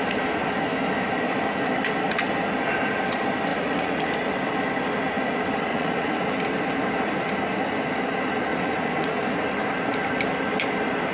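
A steady machine hum from the workbench, with a few light plastic clicks as the computer mouse's shell is handled and turned over.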